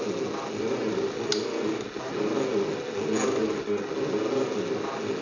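3D printer's stepper motors running, a pitched whine that shifts in steps and glides up and down as the axes move, with a couple of sharp clicks.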